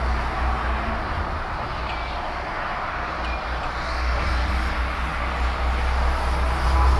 marnach, memorial bell and flags
A small memorial square with an old bell and a group of flags that flatter in the wind while their ropes play the metal pole. Nearby the main road with dense morning traffic and more distant a group of sheeps at a farm yard.
Marnach, Denkmalglocke und Flaggen
Ein kleines Denkmal mit einer alten Glocke und einigen Flaggen, die im Wind flattern, während ihre Seile an ddie Metallpfähle schlagen. Nebenan die Hauptstraße mit dichtem Morgenverkehr und weiter weg eine Gruppe von Schafen auf einem Bauernhof.
Marnach, cloches et drapeau du mémorial
Un petit square commémoratif avec une vielle cloche et un groupe de drapeaux qui flottent au vent tandis que leurs câbles cognent contre le mât en métal. A proximité, la route principale avec un trafic matinal intense et plus loin encore, un groupe de moutons dans la cour d’une ferme.
Marnach, Luxembourg, 13 September